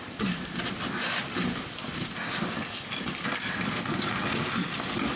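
Footsteps of several people crunching over gravel and loose rock on a cave floor, at an uneven pace.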